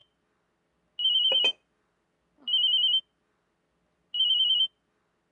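A telephone ringing: four short warbling rings about a second and a half apart, with a sharp click about one and a half seconds in.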